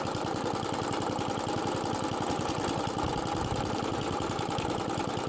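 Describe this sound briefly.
Atco Balmoral 14SE cylinder mower's Tecumseh engine running steadily just above idle, with even firing pulses. It keeps running because the stop control falls a hair short of making the kill-switch circuit, so it will not shut off.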